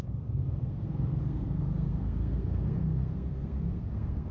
Soundscapes > Urban
llight traffic urban horn of vehicle